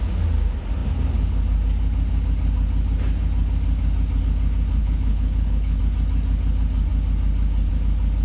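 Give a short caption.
Cold start of a Dodge Ram's 5.7 Hemi V8 fitted with BBK shorty headers, heard at the tailpipe.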